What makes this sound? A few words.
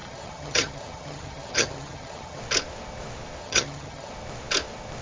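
clock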